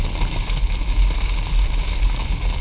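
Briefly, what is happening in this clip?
4x4 driving on a flooded road in a heavy rainstorm: a steady low rumble of the vehicle under an even hiss of rain and water on the road and body.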